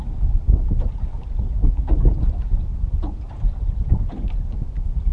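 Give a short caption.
Wind buffeting the microphone in a loud, uneven low rumble, with river water slapping against the boat hull.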